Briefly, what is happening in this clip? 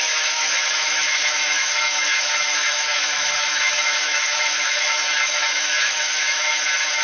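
Angle grinder running at speed with a dry drilling bit grinding into hard ceramic tile, a steady high motor whine over a gritty hiss.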